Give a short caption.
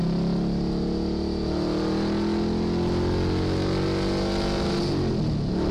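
1973 Datsun 240Z's engine heard from inside the car at speed on a race track, its pitch climbing and dropping again and again as it is driven through the gears between corners.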